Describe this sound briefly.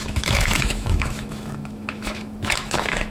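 Crinkly wrapper of a Kinder Joy egg being torn and peeled off by hand: crinkling and tearing in bursts.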